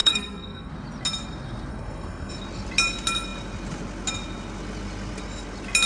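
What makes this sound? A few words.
crossing bell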